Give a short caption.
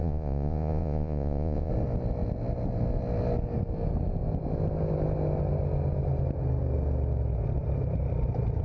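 Dirt bike engine running under way, its revs climbing and dropping several times as it works through the gears.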